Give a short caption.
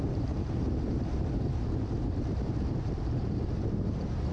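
Wind buffeting the microphone in a loud, steady low rumble, as from travelling at speed in the open.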